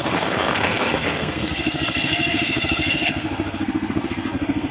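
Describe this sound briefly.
Homemade engine-driven circular sawmill running steadily, its blade ripping through a coconut-wood log. The engine hum carries on throughout.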